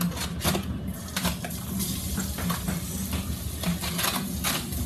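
A few small pieces of food sizzling in hot oil in a wok, with a metal spatula scraping and knocking against the pan in short, irregular strokes.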